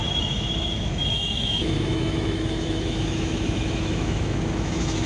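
An engine running steadily close by, a continuous low rumble. A thin high whine stops about two seconds in, and a steady lower hum carries on after it.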